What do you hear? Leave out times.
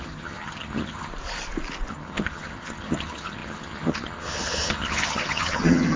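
River water trickling and lapping close by around a wading angler, with scattered small splashes and knocks.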